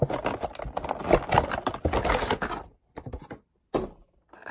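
Rigid clear plastic blister packaging crackling and clicking as it is handled: a dense run of crinkles for about three seconds, then a few short rustles with brief silences between them.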